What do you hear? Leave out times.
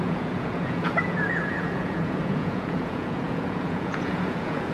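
Steady hiss of light drizzle.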